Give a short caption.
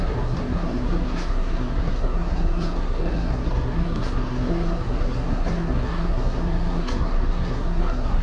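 Steady hum inside the cab of an Echizen Railway MC6001 electric railcar standing at a station, its onboard equipment running.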